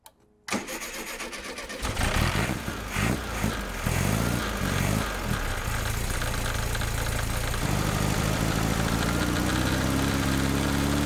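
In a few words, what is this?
car engine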